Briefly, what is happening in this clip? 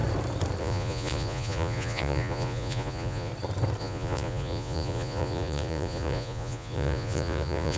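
Wood fire burning in a fireplace: logs crackling with scattered sharp pops and snaps over a steady low rumble of the flames.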